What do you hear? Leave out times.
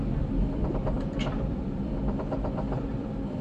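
Toronto subway train running on the track, heard from on board: a steady rumble and hum of wheels and motors with faint repeated rail clicks.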